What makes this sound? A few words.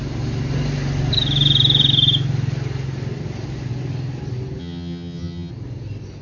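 vehicle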